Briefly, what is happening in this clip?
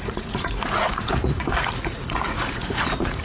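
Hands kneading and turning raw pig tails in their seasoning in a stainless steel bowl: irregular wet squelches and slaps, with sharp knocks against the metal bowl.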